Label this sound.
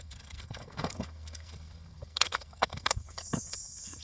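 handling noises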